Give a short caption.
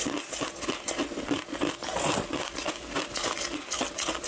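Close-up chewing of a crisp, crumbly tartary buckwheat pastry: a steady run of quick, sharp crunches and wet mouth noises.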